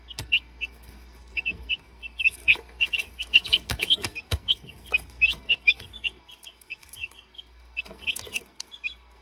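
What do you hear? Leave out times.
Baby chicks peeping.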